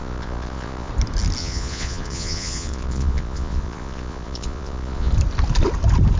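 Fishing reel clicking and ratcheting as a hooked Murray cod pulls on the line. The high hissy clicking is brightest for over a second, starting about a second in. Louder low thumps come in near the end.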